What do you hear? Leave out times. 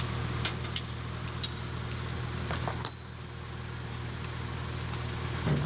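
Sumitomo hydraulic excavator's diesel engine running steadily while it digs at a rock and earth face, with scattered sharp clicks over the hum.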